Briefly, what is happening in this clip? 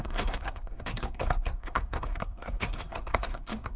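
Fast continuous typing on a Soviet TC7063 terminal keyboard with contactless magnetic reed switches: a dense, irregular clatter of ABS keycaps bottoming out, among them the strokes of its very rattly spacebar.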